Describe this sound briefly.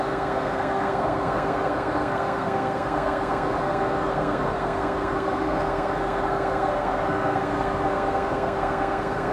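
A ship's machinery running, a steady drone with a constant hum that does not change.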